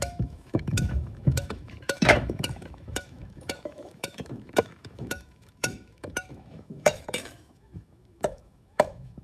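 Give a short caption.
Clay roof tiles being laid in mud mortar with a metal trowel.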